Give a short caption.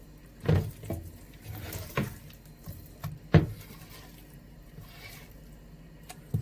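An oiled hand kneading soft, sticky yeast dough in a stainless steel pot: irregular wet slaps and squelches, with sharper knocks against the pot now and then.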